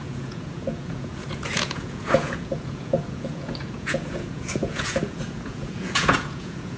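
A person chewing and biting into pizza, with scattered short crunches and mouth clicks.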